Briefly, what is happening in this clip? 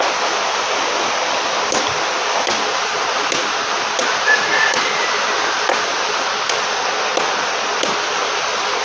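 Hand-held stone pounding rotten oil-palm fruit against a concrete floor to crush it into bait.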